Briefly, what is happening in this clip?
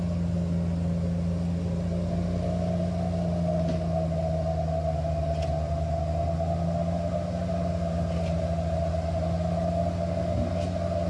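Engine of a loaded light dump truck labouring up a muddy dirt slope.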